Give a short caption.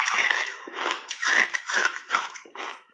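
Shaved ice being bitten and chewed in big mouthfuls: a dense, continuous crunching and crackling.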